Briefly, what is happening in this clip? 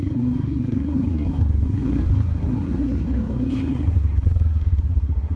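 Honda XR125 motorcycle engine running under way, steady with rises and dips in load.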